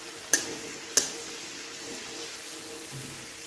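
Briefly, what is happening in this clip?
Dried red chillies, garlic and spices frying in hot oil in an aluminium kadhai for a tadka (tempering): a steady low sizzle.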